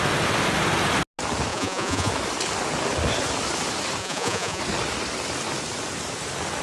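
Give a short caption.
Rushing floodwater, a steady even rush of noise.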